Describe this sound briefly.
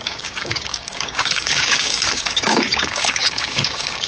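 Water splashing and trickling with many short, sharp splashes at irregular moments: a mass of small fish thrashing at the surface inside a net hauled alongside a boat.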